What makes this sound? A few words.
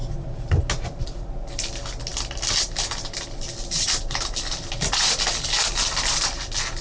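foil wrapper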